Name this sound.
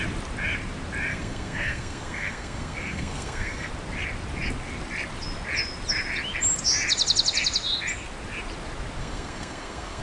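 duck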